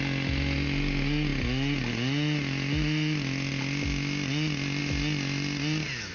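Chainsaw engine running at high revs. Its pitch dips and recovers several times as it comes under load in the wood, then drops away near the end.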